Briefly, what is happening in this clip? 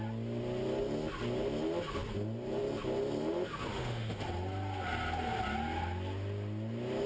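Nissan S13 drift car's engine heard from inside the cabin, revving up and down over and over through a drift run, with tyres squealing at times.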